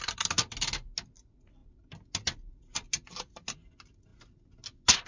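Plastic protective liner being peeled off a phone's back-glass adhesive and handled: a dense crackling of small clicks in the first second, then scattered ticks, with one sharp click about five seconds in.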